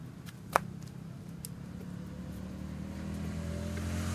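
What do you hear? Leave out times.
A motor engine running and passing.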